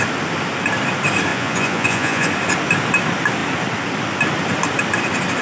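A metal fork scraping and tapping in a small nonstick frying pan as eggs are stirred, in short sharp clicks over a steady sizzling hiss from the pan on a butane canister stove.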